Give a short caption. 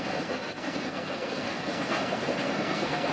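Freight train of covered hopper cars rolling past close by.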